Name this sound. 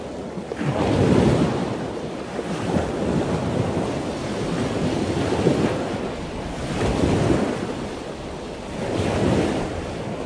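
wind and waves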